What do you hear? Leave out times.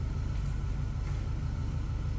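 Allis Chalmers C50 forklift engine running steadily while the forks are raised and lowered.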